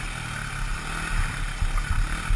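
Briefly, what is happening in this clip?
KTM dirt bike engine running at fairly steady, low revs over a rough dirt trail, with knocks and thumps from the bumps.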